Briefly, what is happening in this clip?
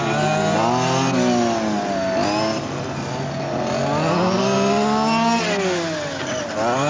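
Several RC model race cars' small two-stroke engines running together, each one's pitch repeatedly rising and falling as the cars accelerate and slow around the track.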